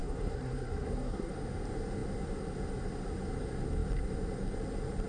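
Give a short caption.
Steady road and engine noise of a car driving on city streets, heard from inside the cabin.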